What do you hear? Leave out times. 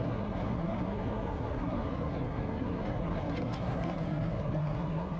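Honda FourTrax Foreman ATV engine running steadily under way at trail speed.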